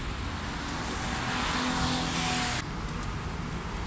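Road traffic: a steady hiss of tyres on a wet road with a faint engine hum, whose upper hiss drops away abruptly about three seconds in.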